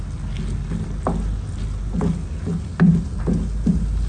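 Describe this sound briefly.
Filling of chopped onion, peppers and turkey frying in a nonstick pan, with a steady sizzle.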